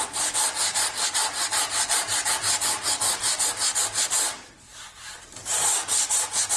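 Coarse 36-grit sandpaper on a hand sanding block rasping over a wood edge and cured Bondo body filler in quick back-and-forth strokes, about five a second. The strokes stop for about a second some four and a half seconds in, then resume.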